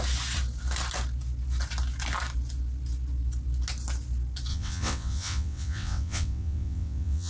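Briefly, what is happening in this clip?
A cash-envelope binder being handled.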